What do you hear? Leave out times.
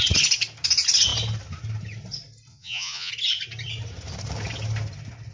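A flock of budgerigars chattering with rapid high warbles and chirps, with wing flaps as birds flutter and take off.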